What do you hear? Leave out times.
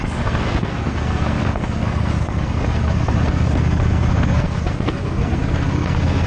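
Yamaha Drag Star 1100's V-twin engine running steadily under way, with a strong low pitched drone and scattered small clicks on the microphone.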